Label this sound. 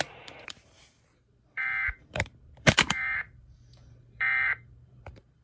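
EAS tones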